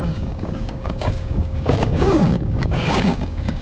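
Steady low rumble of wind buffeting the microphone aboard a boat, with scattered knocks and rustles from handling, and a falling groan-like sound about two seconds in.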